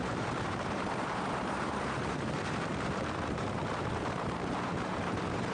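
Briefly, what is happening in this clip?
BMW R nineT ridden at speed: steady wind noise on the microphone, with the bike's air-cooled boxer-twin engine running beneath it.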